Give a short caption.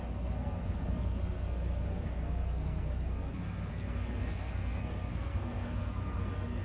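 Steady low hum of an idling coach bus, heard from inside its passenger cabin.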